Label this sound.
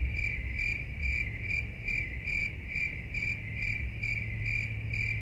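cricket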